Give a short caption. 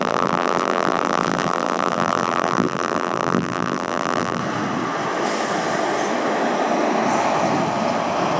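A High Speed Train's Mark 3 coaches rolling past on the rails with a steady running noise.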